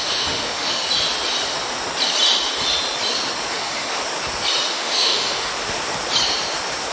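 Steady rushing of a tall jungle waterfall, with high, shrill calls coming in over it about once a second.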